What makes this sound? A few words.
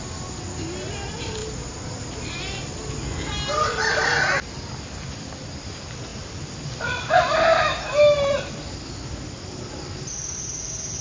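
rooster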